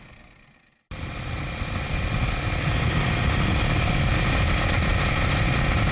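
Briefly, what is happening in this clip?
Harley-Davidson V-twin engine running as the motorcycle cruises along the road, a steady low rumble mixed with wind rushing over the microphone.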